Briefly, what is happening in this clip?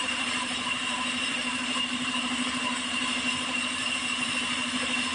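Engine-driven circular saw bench running steadily as timber strips are fed through it: a constant engine hum with a steady high whine from the spinning blade.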